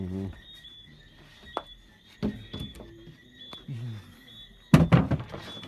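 A plywood panel being handled and set into a car's rear cargo area: a light tap about one and a half seconds in and a loud thump about four and a half seconds in as the board knocks into place. A faint high whine comes and goes underneath.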